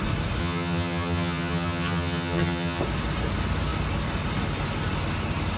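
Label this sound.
car engine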